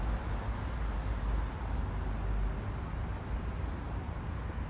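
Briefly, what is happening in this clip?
Steady background noise of road traffic.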